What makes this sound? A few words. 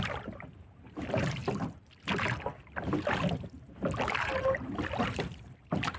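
boat hull water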